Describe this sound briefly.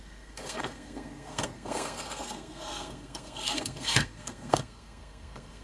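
Thin sheet-metal can windscreen and wire pot supports of a homemade alcohol stove handled by hand.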